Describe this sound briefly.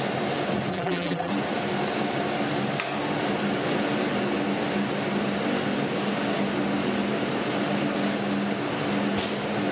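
Steady mechanical hum over a constant hiss, with a few faint clicks.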